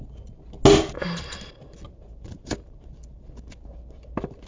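Metal rings of a binder snapping open with one sharp, loud click about a second in, followed by a brief metallic rattle, then a few faint clicks and plastic rustles as an envelope is handled.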